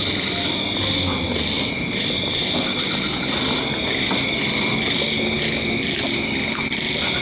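Steady night chorus of calling animals, a continuous pulsing trill at two high pitches, with a few soft clicks and smacks from eating with the fingers close to the microphone.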